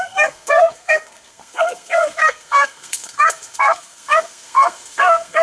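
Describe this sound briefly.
Beagles baying on a rabbit's track: a rapid run of short, ringing barks.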